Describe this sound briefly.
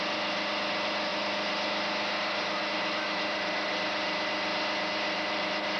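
Fire engine running steadily at the fire scene, a continuous even engine drone with several steady tones that does not change.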